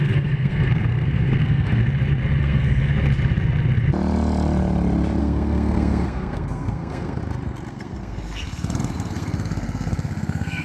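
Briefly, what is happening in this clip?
Drift kart's small engine running hard at a steady pitch, heard close up from onboard.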